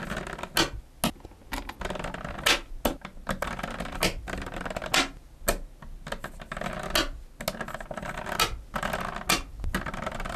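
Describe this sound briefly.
Small neodymium magnet balls clicking sharply as strips of them are snapped onto a block of magnet balls, with rattling and rubbing of the balls between the clicks. The sound cuts out briefly a few times.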